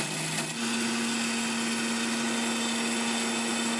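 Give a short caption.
750-watt Sahara mixer grinder grinding dried turmeric into powder.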